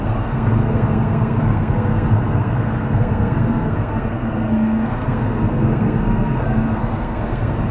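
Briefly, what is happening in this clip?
John Deere tractor's engine running steadily under load, heard from inside the cab, together with the mechanical clatter of the trailed John Deere round baler picking up and rolling hay.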